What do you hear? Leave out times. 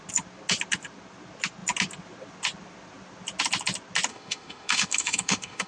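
Computer keyboard typing: runs of quick keystrokes in short bursts with brief pauses between, as a line of code is edited.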